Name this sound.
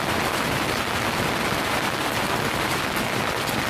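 rain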